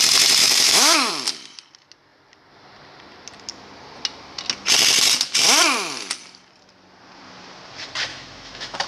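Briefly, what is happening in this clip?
A power drill fitted with a socket undoes nuts on a small four-stroke quad-bike engine's cylinder head cover.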